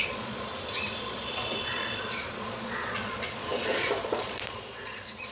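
A few light clinks and knocks of a spoon and metal cookware while ghee is spooned into the oil in a metal kadai, the sharpest click about three-quarters of the way through.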